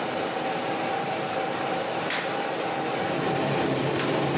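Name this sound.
range hood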